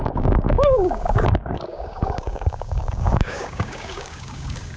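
Water splashing and gurgling close to the microphone, with a brief falling voice-like tone about a second in. The water sound gradually fades out near the end.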